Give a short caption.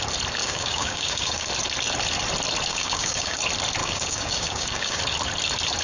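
Light rain falling into a shallow puddle: a steady, dense run of small drops splashing on water, many fine ticks over a soft hiss.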